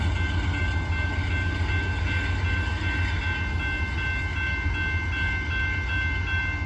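Diesel locomotives at the tail of a Union Pacific coal train rumble away down the track, slowly fading. Over them a grade-crossing signal bell rings steadily.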